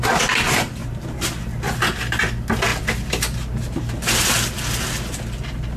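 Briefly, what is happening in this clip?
Plastic wrapping and foil packs of trading cards being torn open and crinkled.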